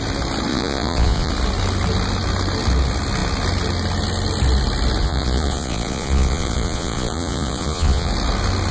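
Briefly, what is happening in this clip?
Fishing boat's engine running under way, heard through heavy wind and water noise.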